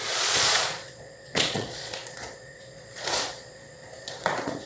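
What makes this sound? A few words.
cardboard box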